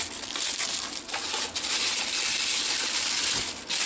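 Tissue-paper wrapping and a thin plastic packing tray rustling and crinkling as hands unwrap a boxed toy train car.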